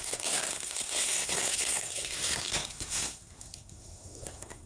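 Thin plastic shrink-wrap crinkling and tearing as it is peeled off a Blu-ray case, a dense crackle that stops about three seconds in.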